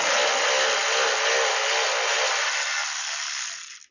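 Cordless power ratchet with a 12 mm socket whirring as it spins out the bolts of the exhaust front-tube support: one long run of about four seconds, then a brief stop and a short second burst near the end.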